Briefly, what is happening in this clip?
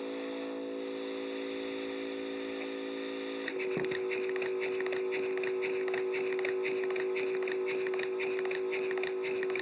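Model Heisler V-twin steam engine running on compressed air from a small spray compressor: a rapid patter of exhaust beats and valve-gear clatter over a steady hum.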